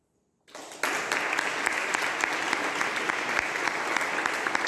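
Audience applauding: after a brief silence, dense clapping breaks out about a second in and carries on steadily.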